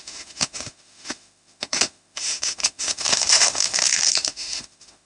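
A few light clicks of handling, then the foil wrapper of a Topps Tribute baseball card pack crinkling in the hands for about two and a half seconds, starting about two and a half seconds in.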